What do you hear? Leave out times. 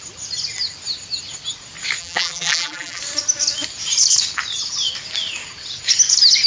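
Small birds chirping and trilling faintly, many short high calls scattered throughout.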